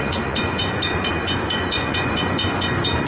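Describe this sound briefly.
Metro-North commuter train passing and drawing away.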